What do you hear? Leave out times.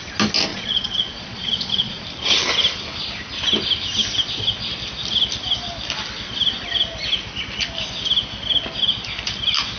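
Soft wet squelches and clicks as a hand mixes watery panta bhat (fermented rice) on a steel plate and the food is eaten, over a steady, rapid, high-pitched chirping that runs throughout.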